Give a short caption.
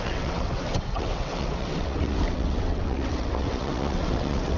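Water rushing and churning in whitewater alongside a moving boat, with heavy wind buffeting the microphone. The noise is loud and steady throughout.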